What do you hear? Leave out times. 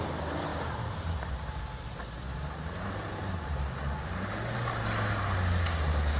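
Volvo XC70 estate driving through deep muddy water under load, its engine revs rising and falling repeatedly.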